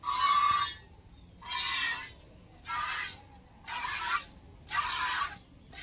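Streams of milk squirting by hand into a steel pot, a hissing spray that comes about once a second with each squeeze of the cow's teats.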